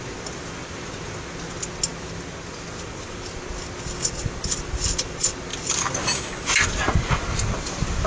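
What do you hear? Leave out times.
Scattered metallic clicks and clinks of flange bolts and nuts being handled and fitted as the propeller shaft is bolted up to the parking brake drum flange.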